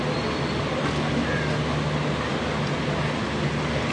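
Steady rumble of a passenger train's coaches rolling slowly along the track, with a constant low hum underneath.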